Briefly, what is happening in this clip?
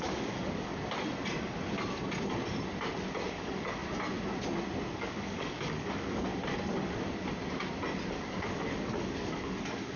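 Passenger train running over station approach tracks, heard from on board at an open window: wheels clattering over rail joints and points in a continuous run of sharp clicks.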